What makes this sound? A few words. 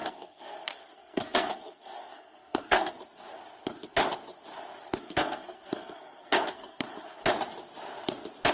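fireworks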